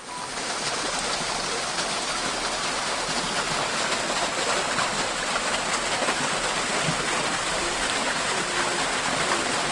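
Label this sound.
waterfall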